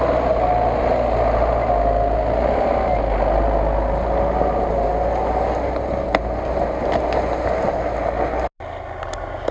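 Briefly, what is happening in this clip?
GAZ-66 off-road truck's engine working hard through deep snow, its note rising and falling with the throttle.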